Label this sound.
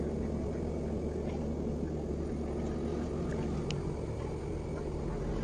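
background noise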